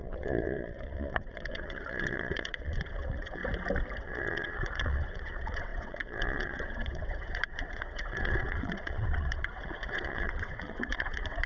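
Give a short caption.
Underwater sound picked up by a camera in its housing: a steady wash of water noise with a dense, irregular crackle of clicks and uneven low rumbles of moving water.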